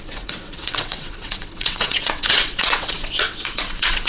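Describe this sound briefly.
Plastic toy packaging being handled and torn open, crinkling and crackling.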